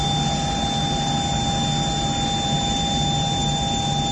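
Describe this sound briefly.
Airliner jet engines running at taxi power.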